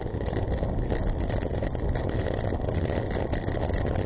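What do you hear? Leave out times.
City traffic heard from a moving bicycle: car engines running and road noise, with crackling wind buffet on the microphone.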